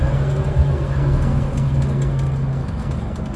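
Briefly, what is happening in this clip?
Onboard sound of a compressed-biogas Scania N280UD double-decker bus on the move: its five-cylinder gas engine drones steadily under road rumble and body rattles.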